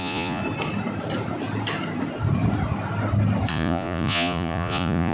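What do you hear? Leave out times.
Light tabletop clicks and taps from a small plastic glue bottle and a spoon in a glass bowl being handled.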